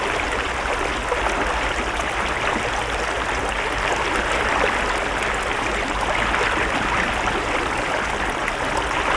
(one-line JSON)
{"title": "Utena, Lithuania, spring river", "date": "2021-03-19 16:50:00", "description": "standing at the spring river flow. recorded with Sennheiser Ambeo headset.", "latitude": "55.51", "longitude": "25.59", "altitude": "100", "timezone": "Europe/Vilnius"}